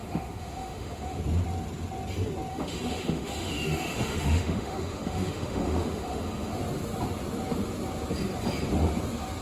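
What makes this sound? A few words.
level crossing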